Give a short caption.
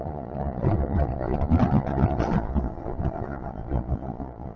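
Kintetsu train running through the underground Karasuma Line tunnel, heard from inside the car as a steady rumble of wheels and motors.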